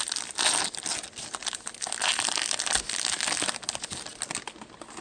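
Upper Deck Tim Hortons hockey card pack being torn open, its wrapper crackling and crinkling as it is pulled apart, dying away near the end.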